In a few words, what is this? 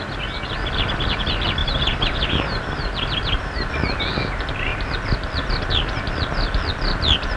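bird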